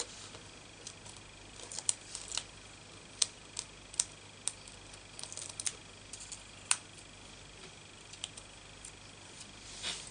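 Light, irregular clicks and taps of fingers handling tiny cardstock hexagons and pressing them onto a paper card panel, about fifteen short sharp ticks spread over a quiet background.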